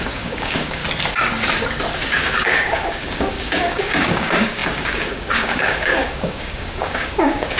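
Newborn puppies nursing, faint: scattered wet suckling clicks and smacks, with a few brief whimpers.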